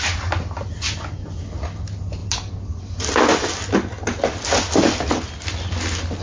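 Clear plastic wrapping crinkling and rustling as a boxed rotary hammer drill is handled in it, with light knocks of the tool's plastic housing. The rustling is sparse at first and turns dense and crackly about three seconds in, over a steady low hum.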